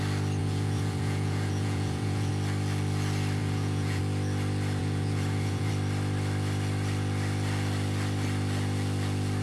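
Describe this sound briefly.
Hot air rework station's reflow gun blowing at low airflow while solder paste reflows on the board. A steady motor hum runs under a rushing hiss of air.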